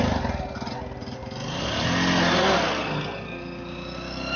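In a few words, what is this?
motorcycle engine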